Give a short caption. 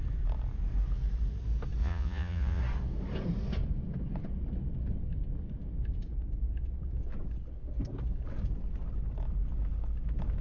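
Car driving, heard from inside the cabin: a steady low rumble of engine and tyres.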